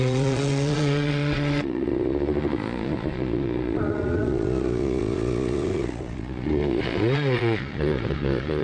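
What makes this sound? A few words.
ATV engine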